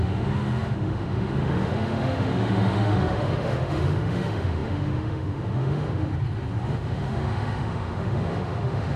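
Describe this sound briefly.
Demolition derby cars' engines running together in a steady drone, with several revving up and down in pitch over one another.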